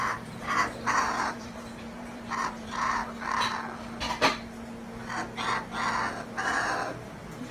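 Pet cockatoo giving a series of about ten short, harsh, raspy calls, the growling 'dinosaur' noises, with a sharp click about four and a half seconds in.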